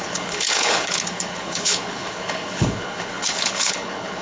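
Fabric and paper rustling, with light scrapes and taps from hands working the quilt pieces on a pressing table, a dull knock about two and a half seconds in and a louder rustle near the end.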